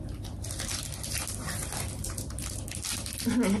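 Crinkling of a chocolate bar's wrapper as it is handled and opened: a run of small, irregular crackles and rustles that starts about half a second in and eases off near the end.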